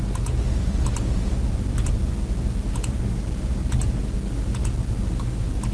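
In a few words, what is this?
computer mouse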